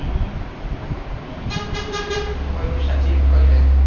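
A vehicle horn sounds a few quick toots a little before the middle, then a deep engine rumble builds up and stays loud, as of a vehicle passing close by.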